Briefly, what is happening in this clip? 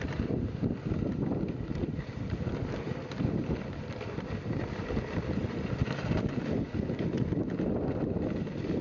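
Wooden dog sled gliding over a packed snow trail: a steady, jolting scrape and rush of the runners on the snow, with wind buffeting the microphone.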